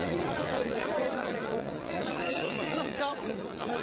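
Overlapping voices of a crowd: several people talking at once in a dense press scrum, with no other sound standing out.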